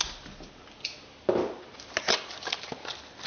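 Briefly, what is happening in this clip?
Small cardboard retail box being handled: scattered light clicks and scuffs.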